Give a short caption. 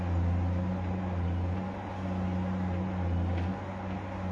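Tigercat H822C tracked harvester's diesel engine and hydraulics running steadily under load while its Log Max 7000XT head works a white pine log.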